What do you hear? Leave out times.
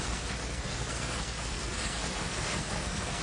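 Keck-Gonnerman threshing machine running steadily and loudly while threshing rice.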